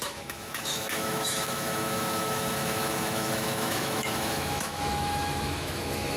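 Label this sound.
hammer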